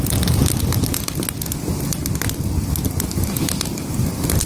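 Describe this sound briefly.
Wood campfire crackling, with many sharp irregular snaps and pops.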